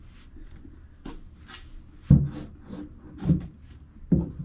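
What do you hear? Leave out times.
Wooden shelf panels being handled and fitted together: several dull knocks with short scrapes and rubs between them.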